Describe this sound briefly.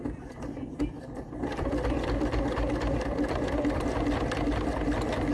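Domestic sewing machine stitching a twin-needle zigzag through two layers of woven fabric and batting.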